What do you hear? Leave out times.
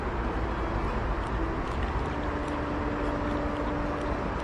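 Steady rushing noise of a fast-flowing, swollen river, with a low rumble and a few faint clicks.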